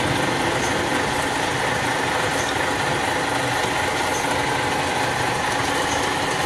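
Steady hum of an engine idling in the background.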